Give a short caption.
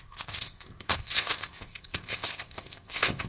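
Foil wrapper of a trading-card pack crinkling and tearing as it is ripped open by hand.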